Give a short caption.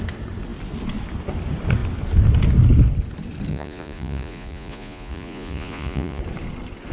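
Mountain bike rolling along a dirt singletrack, heard from a camera on the bike.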